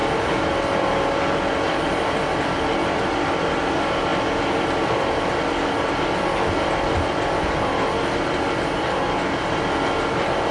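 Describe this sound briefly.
Diesel multiple unit standing at the platform with its engines idling: a steady, unchanging hum with several held tones.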